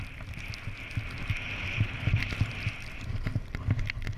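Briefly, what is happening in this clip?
Snowboard sliding through deep powder snow.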